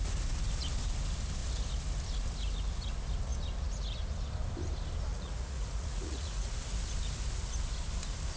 Triq It-Torri, near Marsaxlokk, Malta - wind in grainfield
light wind in a grainfield, between Zejtun and Marsaxlokk
(SD702 DPA4060)
3 April 2017, 10:50